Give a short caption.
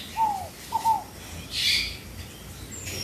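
Backyard birds calling.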